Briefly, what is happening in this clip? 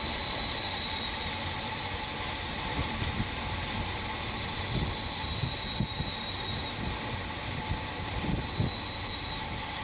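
Wind rushing over a Garmin VIRB action camera's microphone on a bicycle coasting downhill at about 25 mph, mixed with tyre noise on the asphalt.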